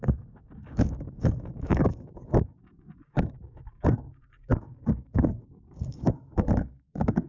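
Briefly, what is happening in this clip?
FPV quadcopter carrying a GoPro Session 5 tumbling down a rocky scree slope, giving a long series of sharp knocks and clatters as it strikes rock again and again.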